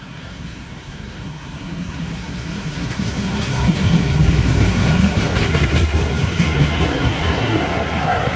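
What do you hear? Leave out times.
DART electric multiple unit approaching and rolling slowly in along the platform.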